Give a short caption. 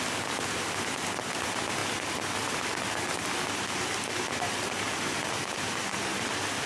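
Steady rain falling on shallow standing water and wet ground, a constant hiss with many individual drops hitting sharply.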